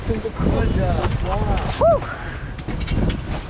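Indistinct voices of people on the deck over a steady low rumble of wind buffeting the microphone aboard the boat.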